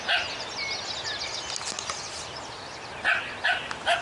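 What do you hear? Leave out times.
Small dog barking.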